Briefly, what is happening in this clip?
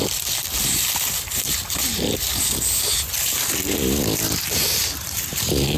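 French bulldog puppy rustling and crackling through dry fallen leaves on grass.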